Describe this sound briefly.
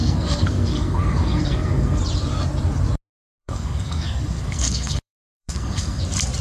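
Small birds chirping steadily, with a few short clucking calls from chickens.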